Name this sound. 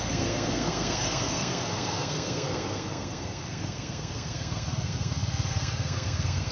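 vehicle engine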